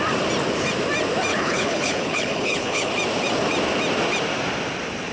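Surf washing onto a sandy beach, with a bird calling in a quick series of high, evenly repeated notes, about three a second, that stops about four seconds in.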